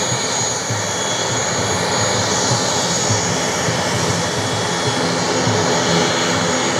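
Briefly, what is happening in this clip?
Turboprop airliner engines running steadily, a continuous high whine over propeller noise, from a Wings Air ATR 72 on the apron.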